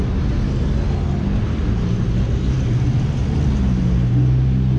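Street traffic: a nearby motor vehicle engine running with a low, steady hum that gets stronger about halfway through.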